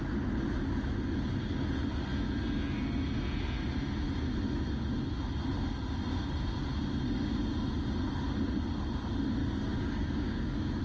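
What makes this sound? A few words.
siren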